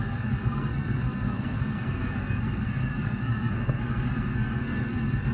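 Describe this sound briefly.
Car interior noise from a moving car.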